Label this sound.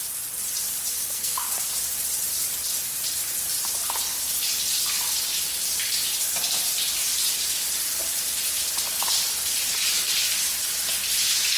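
shower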